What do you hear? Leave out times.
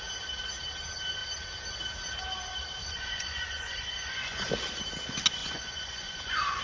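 Steady outdoor background: a constant high-pitched drone over a low rumble.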